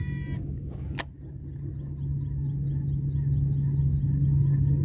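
Cast with a baitcasting reel: the spool whirs for under a second, and a sharp click comes about a second later. Under it a steady low drone grows louder, and fast, regular high ticks start about one and a half seconds in.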